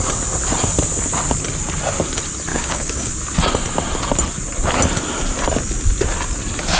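Irregular footsteps with scattered small knocks and scrapes, as someone walks and moves about on a hard floor.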